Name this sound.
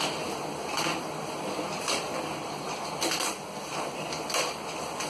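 contact paper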